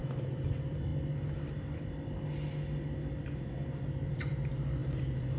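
Steady low background hum with faint, steady high-pitched tones above it, and a single faint click about four seconds in.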